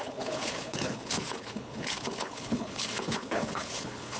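Chef's knife cutting through a head of green cabbage on a plastic cutting board: crisp, irregular crunching cuts and knocks of the blade on the board, several a second.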